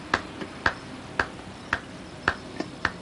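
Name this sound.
clicks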